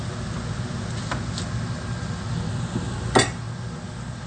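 Steady hum of a kitchen extractor fan, with a few knife strikes on a cutting board while an onion is cut; one sharp, louder chop comes about three and a half seconds in.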